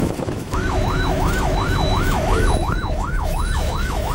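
Police vehicle siren yelping, a rising-and-falling wail about three times a second that starts under a second in, over a steady rumble of wind and road noise.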